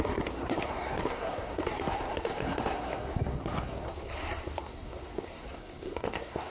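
A ground firework fountain spraying sparks: a steady hiss broken by sharp crackles about four or five times a second.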